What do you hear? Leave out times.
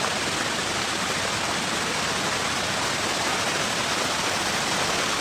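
Loud, steady rushing hiss like static, even and unchanging throughout, with no speech or separate splashes standing out.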